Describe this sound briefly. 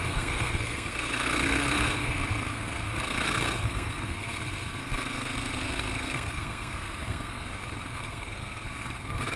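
Single-cylinder four-stroke dirt bike engine running under throttle along a trail.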